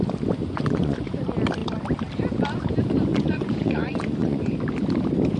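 Wind buffeting the microphone, a steady low rumble over open water.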